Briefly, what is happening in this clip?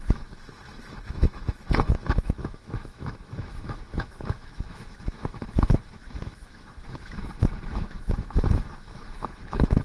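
Mountain bike riding fast down a wet, muddy dirt trail: a steady rumble of tyres on the ground, with irregular knocks and rattles from the bike as it hits bumps.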